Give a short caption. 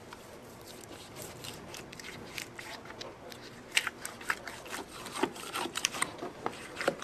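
A long knife cutting and scraping through the thick, tough skin of an ocean sunfish as it is skinned: scattered clicks and scrapes.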